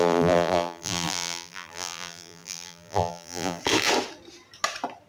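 A string of short knocks and clatters of dishes and kitchen utensils being handled on a counter, about six in all, the loudest about three and a half seconds in.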